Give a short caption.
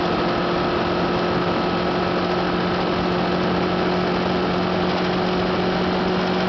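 Motorcycle engine running at highway speed under heavy wind rush.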